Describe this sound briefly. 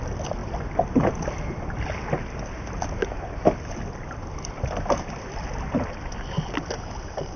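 Inflatable boat at sea: a steady low rumble of wind and water, with scattered light knocks and clicks from handling at the side of the boat.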